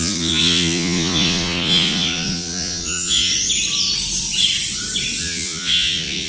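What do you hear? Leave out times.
Many birds chirping and calling at once from forest trees, a dense overlapping chorus of short high calls.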